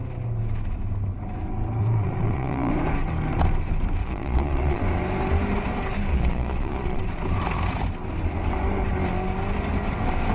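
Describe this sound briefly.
Pontiac Solstice GXP's turbocharged 2.0-litre four-cylinder engine revving up and falling back again and again as the car is driven through an autocross course, heard from inside the open cockpit with the top down.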